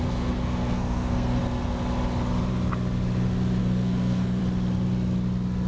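Cessna 182's piston engine and propeller running steadily at power during the climb-out after takeoff, heard as a loud, even drone inside the cabin. The note thickens slightly about two seconds in.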